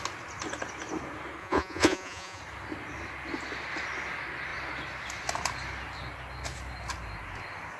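Light clicks and knocks of an angler handling his gear and a bucket by hand, the two loudest close together about two seconds in.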